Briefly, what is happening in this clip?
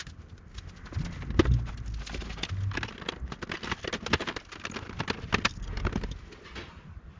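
Hand work on aluminum airframe parts: a rapid, irregular run of light clicks and taps.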